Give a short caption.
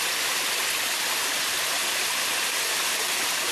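Steady rushing water of a waterfall, an even hiss with no other sounds standing out.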